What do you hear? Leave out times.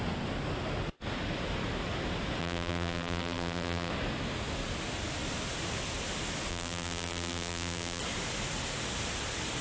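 Waterfall and rushing stream water: a steady, loud rush of falling water.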